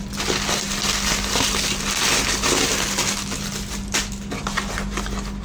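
Black plastic parcel bag crinkling and rustling as a cardboard box is pulled out of it and the cardboard is opened by hand. The crinkling is densest in the first half, with a few sharp ticks later on.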